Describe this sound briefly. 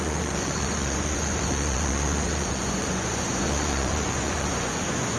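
Room tone in a pause: a steady hiss with a low hum underneath and a thin, constant high-pitched tone.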